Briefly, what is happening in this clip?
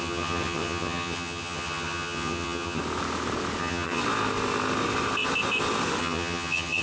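Yamaha Ténéré 250's single-cylinder engine running in slow traffic, revving up several times as the bike pulls away, over the general noise of surrounding traffic.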